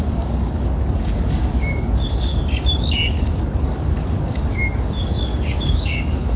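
Small birds chirping in two short clusters of high calls, about two seconds in and again about five seconds in, over a steady low background rumble.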